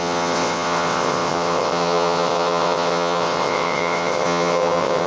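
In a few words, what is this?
car traffic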